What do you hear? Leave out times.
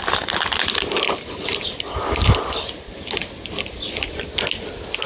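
Plastic snack packet crinkling and crackling in irregular bursts as a dog bites, chews and tugs at it.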